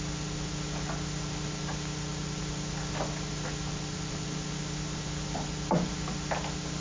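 Sparse, irregular faint taps and knocks on wood in an attic, the strongest a little after five and a half seconds in, over a steady low hum.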